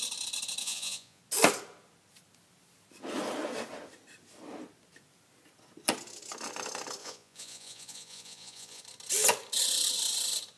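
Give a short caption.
Homemade wooden useless machine cycling several times: its toggle switch clicking, a small motor whirring as the arm swings out to push the switch back, and the wooden lid clacking shut, in short bursts with quiet gaps between.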